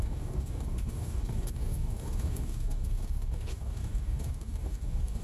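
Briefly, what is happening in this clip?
Car driving slowly over an unpaved dirt road, heard from inside the cabin: a steady low rumble with scattered clicks and rattles as it goes over the bumps.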